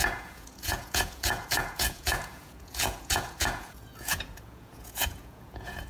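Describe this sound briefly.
Kitchen knife slicing folded green onion leaves into thin shreds on a wooden cutting board.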